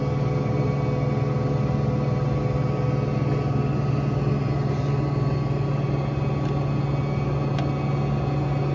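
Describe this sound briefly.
LeBlond Regal servo-shift engine lathe running under power: a steady hum of motor and gearing with several steady tones.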